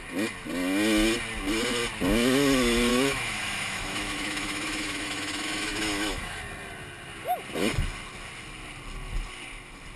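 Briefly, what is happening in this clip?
Two-stroke dirt bike engine revving up and down over and over as it is ridden across rough ground.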